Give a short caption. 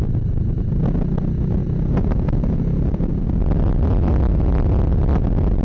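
Suzuki Burgman 400 maxi-scooter under way on the road: loud, steady wind buffeting on the camera's microphone over the scooter's engine and road noise.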